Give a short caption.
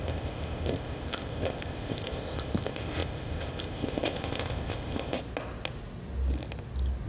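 A slate pencil being bitten and chewed.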